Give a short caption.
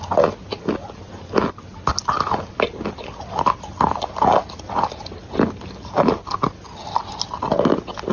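Wet chalk being bitten and chewed close to the microphone: a rapid, irregular series of sharp crunches.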